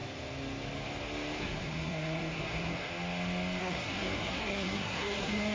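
Turbocharged four-cylinder of a 2005 Mitsubishi Lancer Evolution VIII RS at full throttle on a chassis dyno, its pitch rising steadily as it climbs through the revs. The water/methanol injection line has been opened and the failsafe is cutting boost, so the engine pulls on at reduced boost.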